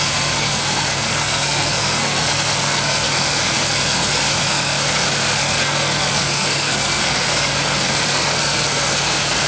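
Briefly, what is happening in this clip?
Combine harvester running while harvesting corn: a steady mechanical hum from its corn head and engine.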